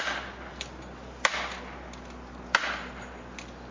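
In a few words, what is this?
hammer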